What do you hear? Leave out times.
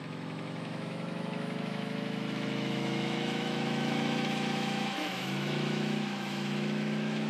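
Type 90 tank's two-stroke diesel engine running under load as the tank drives along.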